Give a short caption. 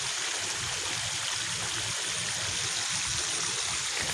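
Steady rush of running water from the flooded rice paddies, with a thin, high, steady tone above it.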